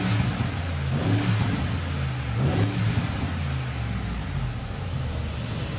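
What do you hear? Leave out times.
Mercedes-AMG G63's twin-turbo V8 revved again and again through its side exhaust, each blip rising and falling in pitch, with a few sharp cracks between blips. The exhaust has its particulate filters deleted and Akrapovic front link pipes fitted.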